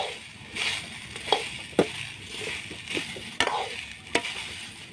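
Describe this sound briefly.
Food sizzling in oil in a metal wok (kadai).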